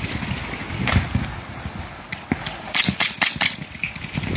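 Sharp popping shots from players' skirmish-game guns: one shot about a second in, then a quick burst of about five around three seconds in, and more pops near the end.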